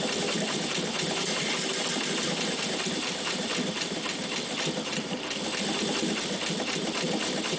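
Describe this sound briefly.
Jones 104 electric sewing machine running, its needle stitching through a leather strap.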